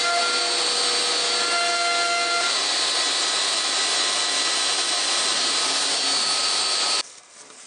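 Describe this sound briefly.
CNC router (a DeWalt trim router on an X-Carve gantry) running at speed with its dust extraction, while a 90-degree V-bit carves lettering into a wooden nameplate blank.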